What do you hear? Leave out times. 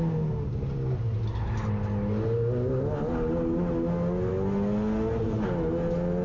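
Opel Astra GSI race car's engine heard from inside the stripped, roll-caged cabin, driven hard round a track.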